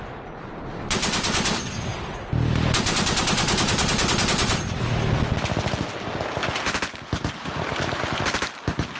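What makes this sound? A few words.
machine gun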